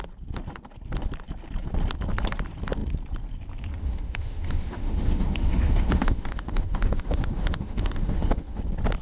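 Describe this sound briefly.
Hardtail mountain bike clattering down a rocky trail: rapid, irregular knocks and rattles from the bike and the duct-taped camera jolting over stones, over a steady low wind rumble on the handlebar microphone.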